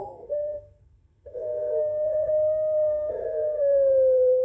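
Puter pelung dove (a long-voiced ringneck dove variety) calling: a short warbling coo, a brief pause, then a long drawn-out coo held for about three seconds and slowly falling in pitch. It is the long call these doves give to answer and challenge a rival.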